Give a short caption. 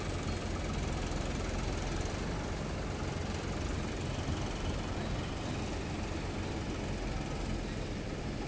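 Farmtrac tractor's diesel engine running steadily while its front loader works a cotton heap.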